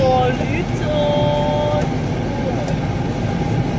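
Steady low engine rumble heard from inside a car waiting on a ferry's car deck. Over it comes a high, voice-like sound that falls in pitch at the start, then a held tone for about a second.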